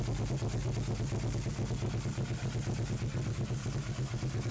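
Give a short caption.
Kawasaki ER-6n's 649 cc parallel-twin engine running steadily through a LeoVince SBK slip-on exhaust, a loud, fast-pulsing exhaust note held at a constant speed with no revving.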